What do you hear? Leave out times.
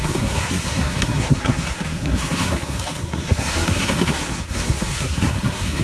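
Dog sled running over packed snow: a steady low rumble and rustle from the runners, with wind buffeting the microphone.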